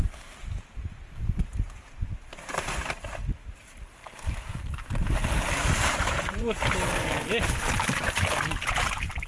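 Wet fish being tipped out of a woven plastic sack onto a fibreglass boat floor: scattered knocks at first, then from about halfway a continuous wet, sliding rush as the catch pours out and piles up.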